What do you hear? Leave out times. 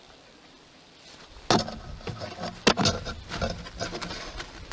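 A fabric hive cover being spread and pressed down over the wooden top bars of a beehive: rustling and scraping with many small clicks against the wood.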